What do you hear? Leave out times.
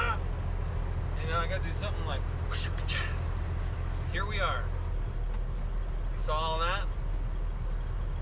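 Steady low drone of a semi truck's diesel engine and road noise, heard from inside the cab while it drives down the highway. A man talks over it.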